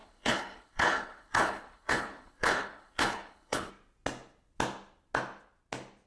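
A steady series of sharp knocks, about two a second, each with a short echoing tail, slowly fading.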